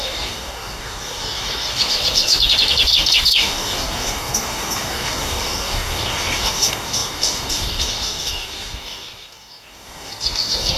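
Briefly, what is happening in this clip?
Birds singing, mostly fast high trills with some softer lower notes, over a low rumble.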